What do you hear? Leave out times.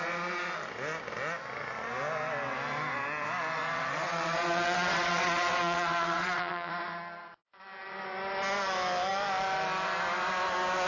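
Several radio-controlled racing powerboats' small two-stroke petrol engines running at high revs, their overlapping pitches wavering as the boats race past.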